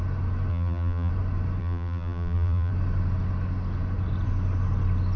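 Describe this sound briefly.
Narrowboat's diesel engine running steadily while cruising, a low even hum.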